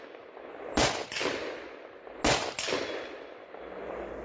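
Two semi-automatic shots from a Zastava ZPAP92 AK pistol in 7.62x39 with a 10-inch barrel, about a second and a half apart. Each sharp crack is followed a moment later by a fainter echo.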